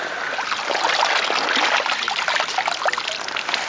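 A hand stirring and splashing in shallow water, with trickling and dripping, while small fish are released; it eases off just before the end.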